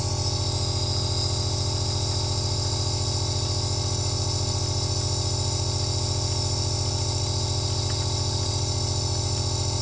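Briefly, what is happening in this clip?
Compressor nebulizer running steadily through a face mask: an unbroken motor drone with a high hiss of air and mist over it.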